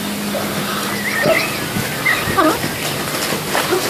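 A horse whinnying: short wavering calls near the middle, the last one falling in pitch, with a dull knock about one and a half seconds in.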